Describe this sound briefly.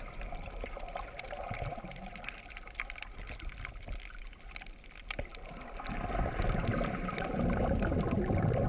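Muffled water noise heard underwater through a GoPro's waterproof housing.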